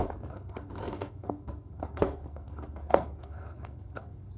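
Flathead screwdriver tip scraping and prying at the edge of a glued fabric patch on vinyl, giving a few sharp scratchy clicks about a second apart.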